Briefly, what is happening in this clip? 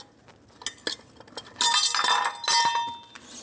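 Metal clinks and rattles as a spare-tire hoist cable and its retainer are worked down through the centre hole of a steel spare wheel.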